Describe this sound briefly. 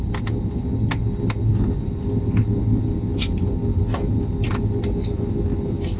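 Cabin noise of an Airbus A320neo rolling out on the runway after touchdown with its ground spoilers up: a steady low rumble with a faint steady hum, easing a little as the aircraft slows, and scattered sharp clicks and rattles throughout.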